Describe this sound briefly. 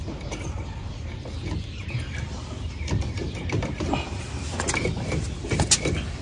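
Scattered metallic clicks and light knocks of hand tools working on the propeller shaft bolts under a Mahindra Bolero pickup.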